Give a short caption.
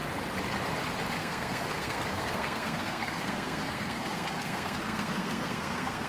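Floodwater rushing and swirling down a street storm drain in a whirlpool: a steady rushing, gurgling noise from a drain overwhelmed by heavy rain.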